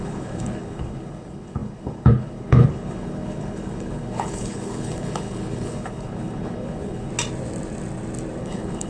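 Cabbage-and-egg omelette sizzling in a stainless steel frying pan, a steady hiss, with two sharp knocks about two and two and a half seconds in and a few light ticks later as the pan is handled.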